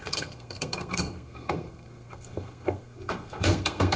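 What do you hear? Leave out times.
Pliers working the wire spring hose clamps on a washer's pump hoses: faint, scattered light metal clicks and taps.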